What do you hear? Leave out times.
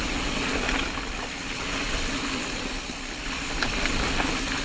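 Specialized Status 140 mountain bike being ridden down a rocky dirt trail: a steady rumble of tyres rolling and the bike rattling.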